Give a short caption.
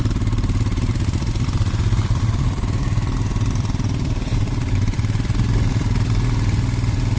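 Motorcycle engine running steadily while riding along a road, heard from on the bike, with wind rushing over the microphone.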